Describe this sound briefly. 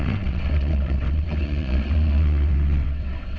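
Sand rail dune buggy engine running under load, its revs rising and falling repeatedly as it drives over the dunes, with wind rushing over the onboard microphone.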